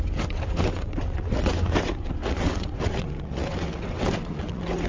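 Irregular rustling and crinkling with many small knocks, from goods and their bags being carried and handled.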